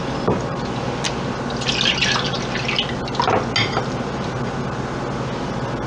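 Light knocks and clinks of a spoon and bowl against a stainless steel pot and the counter, with brief sloshing of thin liquid as rice water is mixed into an okra curry. The two knocks close together about three seconds in are the loudest.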